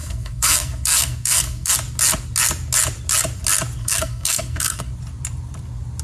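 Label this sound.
ratchet driver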